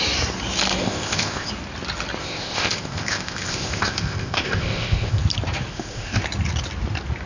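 A cat eating dry kibble off concrete: scattered faint crunches and clicks as it chews, with a low rumble in the last few seconds.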